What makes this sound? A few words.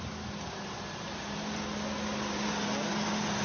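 car engine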